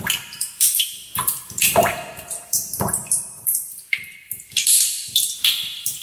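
Water drops dripping into a pool inside a cave: many irregular drips a second, some plinking with a clear pitch, each dying away briefly after it lands.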